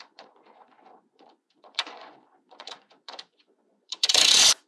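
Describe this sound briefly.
Small magnetic balls clicking and ticking as a strand is laid into place.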